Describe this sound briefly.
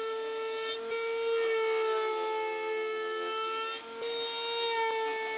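Table-mounted wood router running with a steady high whine while its bearing-guided edge bit cuts along a hand-fed hardwood board, the pitch sagging slightly now and then under the load of the cut.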